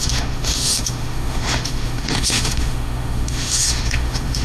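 A trading card being slipped into a soft plastic penny sleeve and pushed into a rigid plastic toploader: light clicks and scrapes of plastic, with short rustling slides about a second in and again near four seconds in.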